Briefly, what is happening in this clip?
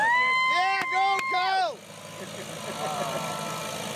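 Vintage farm tractor engine running steadily under load as it drags a tractor-pull weight sled.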